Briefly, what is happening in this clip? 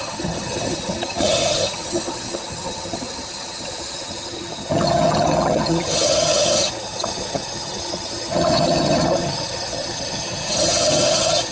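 A scuba diver breathing through a regulator in a slow, even cycle: a hiss on each inhale and a bubbling rush on each exhale.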